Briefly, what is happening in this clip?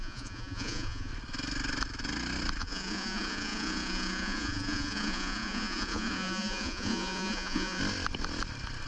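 Husqvarna motocross bike's engine running, its revs rising and falling.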